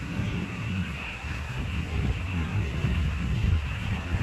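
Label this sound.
engine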